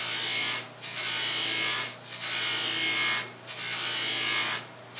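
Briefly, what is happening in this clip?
Copper vase body ground on a motor-driven sanding belt.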